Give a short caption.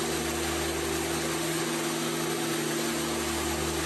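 Vintage Hoover canister vacuum cleaner running steadily on carpet, with its powered floor nozzle pushed back and forth: a motor hum under a wide rush of air.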